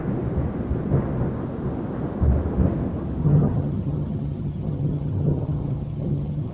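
Low, continuous background rumble with a few deeper thuds, slowly fading toward the end.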